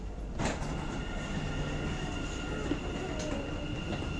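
Dubai Metro driverless train at a station platform: a steady low rumble, with a steady high whine setting in after a knock about half a second in.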